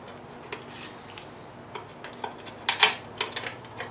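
Scattered metallic clicks and taps of a screwdriver working against a stripped Cummins diesel engine block, with a sharper cluster about three seconds in. A faint steady hum underneath.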